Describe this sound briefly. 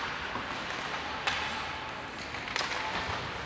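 Ice hockey game play.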